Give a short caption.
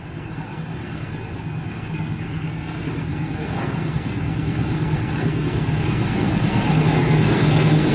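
A train approaching, its engine drone and rail noise growing steadily louder.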